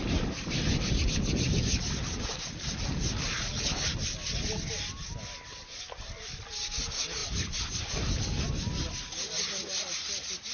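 Scrubbing on an Asian elephant's wet hide by hand, a quick run of raspy strokes several a second, over a low rumble of water that fades away near the end.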